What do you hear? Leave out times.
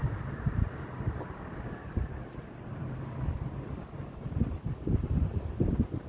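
Wind buffeting a phone's microphone in uneven low rumbling gusts, over a faint steady background hum.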